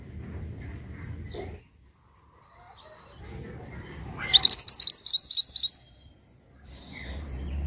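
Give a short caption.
Male minivet (mantenan) singing three bursts of a fast, high trill of repeated rising notes.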